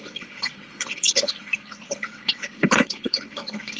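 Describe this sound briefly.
Irregular small clicks and ticks of fingers handling a paper clip and wrapping thread around it close to the microphone.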